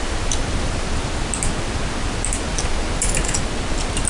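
A few faint, scattered computer keyboard clicks over a steady low hum, several close together a little after three seconds in.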